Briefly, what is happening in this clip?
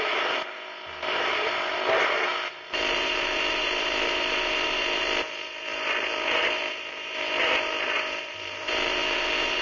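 Hacked Morphy Richards R184 radio sweeping the AM band through a spirit box.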